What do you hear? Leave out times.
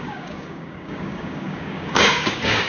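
Kenwood stand mixer's motor and balloon whisk winding down after beating eggs and sugar to a thick, pale foam.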